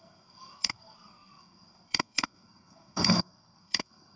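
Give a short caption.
Computer mouse clicking.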